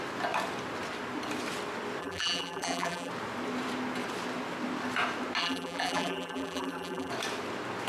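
Metal spoon stirring oil-coated, spice-covered green chillies in a glass bowl, with irregular sharp clinks of the spoon against the bowl about ten times.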